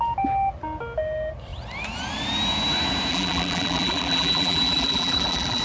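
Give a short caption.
A few handling clicks as an iRobot Roomba 980 robot vacuum is set down on carpet.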